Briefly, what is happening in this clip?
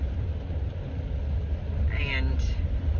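A steady low rumble.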